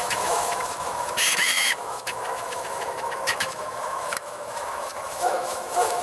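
A dog moving through tall grass, with rustling and scattered clicks, and one short, loud animal call about a second in.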